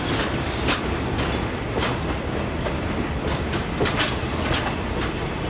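Metre-gauge passenger coaches rolling past, their wheels clicking over the rail joints about twice a second over a steady low rumble.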